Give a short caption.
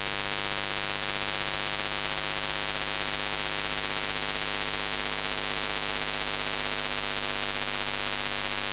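Steady electrical mains buzz and hiss from the live microphone and sound system, unchanging throughout.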